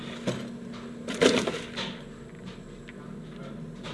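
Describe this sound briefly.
Scattered knocks and clicks at irregular intervals over a steady low hum.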